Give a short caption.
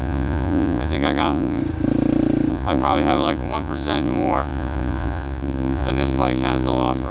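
Yamaha TT-R230 dirt bike's air-cooled single-cylinder four-stroke engine running hard on a trail.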